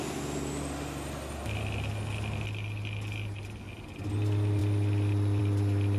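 Semi truck's diesel engine with an S400 VGT turbo running steadily; about a second in it grows louder, and about four seconds in it jumps to a much louder, steady drone as the engine brake is engaged.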